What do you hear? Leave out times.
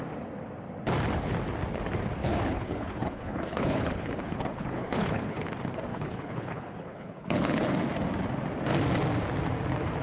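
Aerial firework shells bursting in a display.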